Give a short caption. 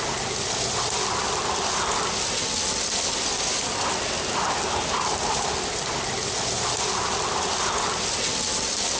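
Tree leaves rustling in the wind.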